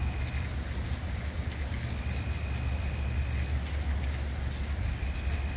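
Night thunderstorm ambience: a steady low rumble with light rain. An insect's high trill comes in stretches of about a second and a half, repeating every three seconds or so.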